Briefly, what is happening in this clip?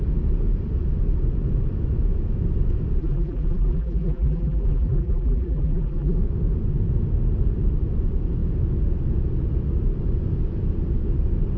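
Steady low rumble of a 2016 VW Passat B8 on the move, heard from inside the cabin: its 2.0 TSI turbocharged four-cylinder engine and the tyres on the road, with no revving or gear changes standing out.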